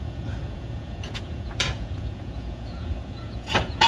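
A few short, sharp clicks and clanks of metal being handled while working at a car's front wheel. They come about a second in, again shortly after, and loudest as a close pair near the end, the last ringing briefly.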